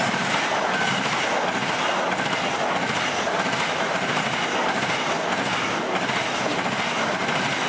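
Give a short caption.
Wagons of a long SCT freight train rolling past at speed: a steady rumble of steel wheels on rail with a rhythmic clatter of wheels over the track.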